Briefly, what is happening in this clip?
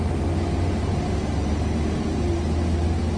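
Low rumble of a moving road vehicle heard from inside the cabin.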